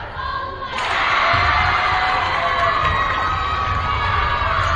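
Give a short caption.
A basketball being dribbled on a hardwood gym floor, with repeated dull thuds, under players' and spectators' voices echoing in the gym.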